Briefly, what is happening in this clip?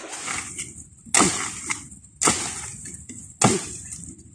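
Dry brush and dead banana leaves rustling and crunching as someone pushes through thick undergrowth.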